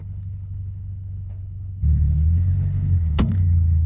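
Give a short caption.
A car engine running at low revs as the car creeps over objects, a steady low hum that shifts abruptly several times. Scattered sharp cracks and pops come through as plastic items and liquid-filled containers burst under the tyre.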